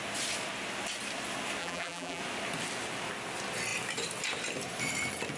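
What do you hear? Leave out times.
Loose bricks clinking and knocking against each other as they are handled and dropped onto a pile of demolition rubble, over a steady background noise.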